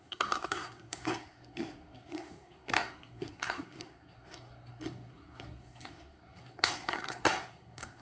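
A person biting and chewing dry chunks of black hole edible clay: short, sharp, irregular crunches, roughly one or two a second, the loudest about a third of the way in and again near the end. The crunching is the sign that the clay is dry and crisp, not damp.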